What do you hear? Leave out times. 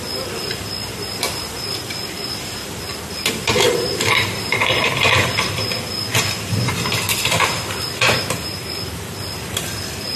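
Small handling clicks and taps of a screwdriver and fingers on an LED driver board and its wires.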